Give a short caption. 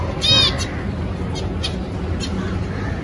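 Zebra finches giving short, faint chirping calls.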